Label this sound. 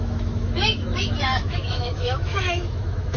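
boat engine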